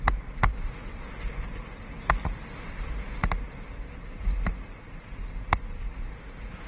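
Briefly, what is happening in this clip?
Mountain bike ridden fast down a dirt singletrack: a steady low rumble of wind and tyres on the microphone.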